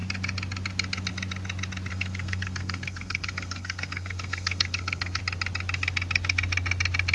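Wooden woodpecker pole toy pecking its way down a wooden dowel: rapid, even clicking, about ten taps a second, as the bird bounces on its coil spring and its sleeve catches and slips on the pole. A steady low hum runs underneath.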